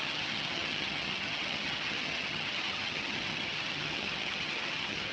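Urlătoarea waterfall: water falling steadily down a tall rock face, a bright, even rush of noise that doesn't change.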